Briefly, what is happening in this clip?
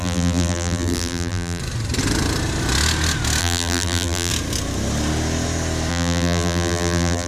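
Kawasaki KVF 750 Brute Force ATV's V-twin engine, heard from on board while riding, revving up and falling back again and again over rough, uneven trail.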